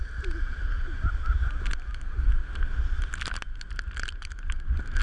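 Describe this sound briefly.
Sled sliding fast down a snow slope: the hiss and scrape of the sled over the snow with many quick clatters from bumps, under heavy wind rumble on the microphone.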